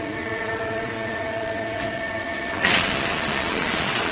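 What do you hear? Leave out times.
Hydraulic waste paper baler plant running: a steady machine hum made of several tones.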